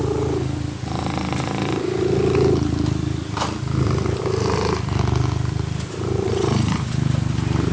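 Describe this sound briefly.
A kitten purring steadily while it grooms itself, with irregular louder bursts of licking and paw-rubbing noise close by.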